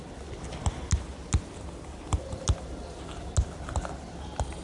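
Stylus tips clicking against a tablet screen while handwriting: about eight short, irregular clicks.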